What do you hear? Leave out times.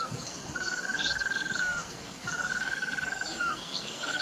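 Marsh wildlife chorus.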